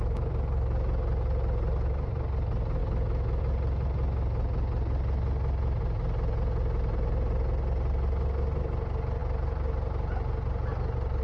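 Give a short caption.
Tractor's diesel engine running steadily, heard close up from its bonnet.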